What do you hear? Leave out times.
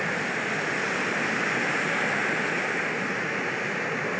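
Sea surf breaking: a loud, steady rushing noise with no engine note.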